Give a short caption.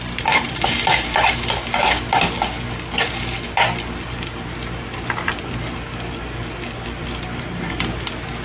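A small metal spoon scraping and clicking against a miniature stainless steel pan while onion and garlic sauté in it, with a faint sizzle underneath.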